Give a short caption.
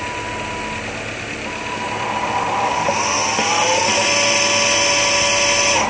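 A 775 brushed DC motor driven by a brushed ESC, its speed set by a servo-tester knob.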